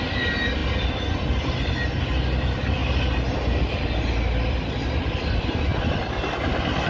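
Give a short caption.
Union Pacific intermodal freight train's double-stack well cars and trailer-carrying spine cars rolling past: a steady rumble of steel wheels on rail, with faint high-pitched wheel squeal running through it.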